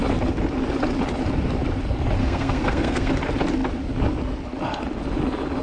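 Mountain bike riding down a dirt trail: wind buffeting the microphone over the rumble of tyres on dirt, with scattered clicks and rattles from the bike.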